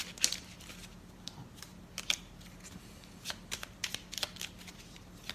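A small deck of oracle cards shuffled by hand: a run of irregular light clicks and snaps as the cards slide and slap against each other.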